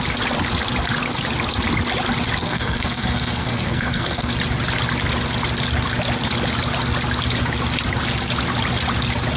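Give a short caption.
Cast stone tiered garden fountain running: water pouring over the rim of the top bowl and splashing and trickling steadily into the pool below, with a faint low hum beneath.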